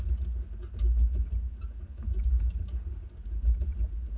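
Low rumble of a Ford F-150 pickup rolling slowly over test-course speed bumps, with scattered light clicks and ticks as the hitch-mounted bike rack and the bike on it twist.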